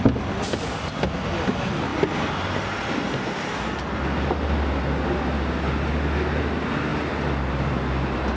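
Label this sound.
bus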